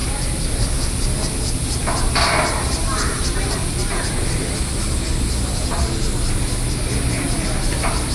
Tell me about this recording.
Footsteps, Tourists, Yacht on the lake, Birdsong, Very hot days